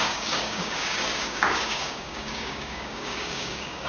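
Grapplers' cotton gis rustling and bodies scuffing and rolling on a foam mat, in a few noisy swishes, with a light thump about one and a half seconds in.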